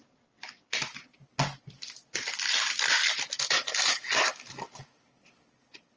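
Hockey card pack wrapper crinkling and tearing for about two and a half seconds, starting about two seconds in. A couple of soft clicks of cards being handled come before it.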